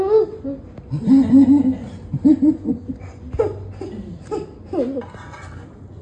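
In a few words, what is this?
child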